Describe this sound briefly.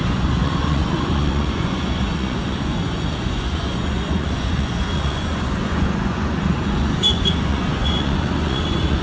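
Steady low rumble of street traffic.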